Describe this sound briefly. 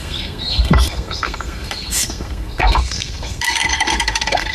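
Small birds chirping over and over, with a few sharp knocks and light clinks as a glass beer bottle and pint glass are handled on a wooden table.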